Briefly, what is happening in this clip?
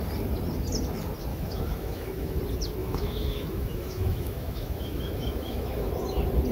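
Outdoor background of scattered short bird chirps over a low wind rumble, with a faint steady hum.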